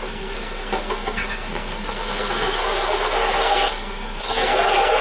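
Metal lathe running with a steady mechanical whir; near four seconds the higher part of the sound drops out briefly, then it comes back louder.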